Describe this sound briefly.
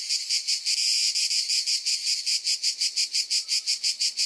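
A cicada singing at close range: a loud, high-pitched buzz made of rapid, even pulses that runs on without a break.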